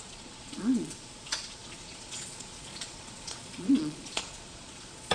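Slices of pork belly sizzling on an electric griddle, a steady hiss with scattered crackling pops. Two short hummed "mm" sounds from the eater come about a second in and about four seconds in, and a sharp knock comes near the end.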